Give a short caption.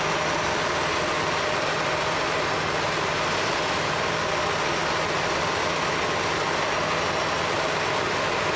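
Scania R500 V8 Topline truck heard from inside its cab while cruising: the V8 diesel engine runs with a steady, even drone over a constant hiss of road noise.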